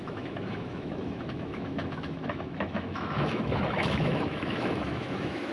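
Wind buffeting the microphone over the rush of a rough sea around a sailboat, steady throughout, with a louder surge of wind and water about four seconds in.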